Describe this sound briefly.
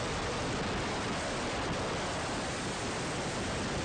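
Strong wind buffeting the phone's microphone: a loud, steady rushing roar with no break.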